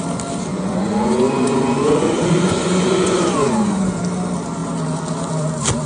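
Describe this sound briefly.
Royal micro-cut paper shredder running as cardboard and paper packaging is fed through it, its motor buzzing with a pitch that swells and falls several times as pieces pass through the cutters, with sharp crackles of cardboard being cut.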